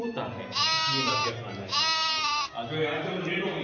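Two drawn-out, goat-like bleating cries, the first about a second in and the second about two seconds in, each lasting under a second, with talk around them.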